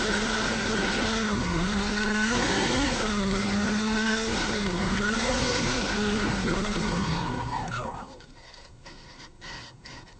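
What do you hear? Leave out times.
Freewing F-5 RC jet's electric ducted fans heard from the onboard camera, whining at taxi throttle with the pitch wavering up and down.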